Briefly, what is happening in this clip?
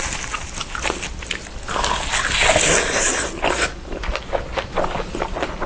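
Close-miked eating of a mouthful of bibimbap and kimchi wrapped in raw laver.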